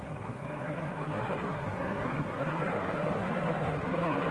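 Road traffic noise: a motor vehicle's steady low engine hum under a rush of tyre and wind noise, growing gradually louder.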